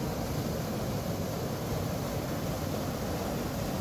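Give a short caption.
Mountain stream rushing over granite rock through a narrow channel and small waterfalls: a loud, steady rush of water.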